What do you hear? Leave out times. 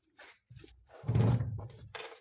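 Wad of cotton waste scrubbed hard over an electric winch's metal housing in three bouts of rubbing, with thunks as the housing shifts on the workbench.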